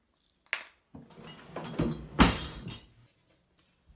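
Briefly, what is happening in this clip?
Kitchen handling sounds: scattered clinks and knocks of dishes and metal cookware.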